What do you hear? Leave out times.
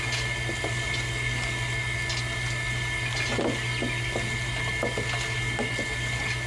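Liquid trickling from the spouts of a miniature toy juicing machine into small buckets, over the steady hum of its small pump motor.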